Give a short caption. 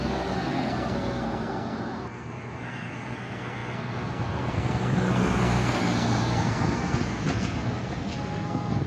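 Road traffic: heavy trucks driving past on a highway, with engines running and tyre noise.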